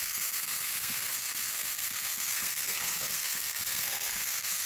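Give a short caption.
Sliced onions and curry leaves sizzling in hot oil in a pan, a steady hiss, stirred with a black slotted spoon that scrapes and knocks against the pan now and then.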